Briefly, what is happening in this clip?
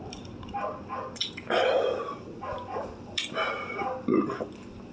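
A person sipping a drink through a straw from a glass jar: short slurps, swallows, lip smacks and breaths.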